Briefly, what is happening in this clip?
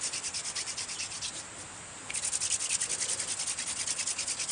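Friction fire-lighting with a hand drill: a wooden spindle spun rapidly back and forth between the palms, grinding in the fireboard's socket with a fast, scratchy rubbing.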